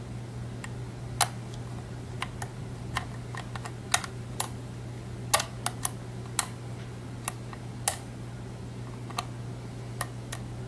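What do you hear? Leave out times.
Metal lock pick clicking and scraping against the pin stacks and warding inside an EVVA ALS euro cylinder during single-pin picking.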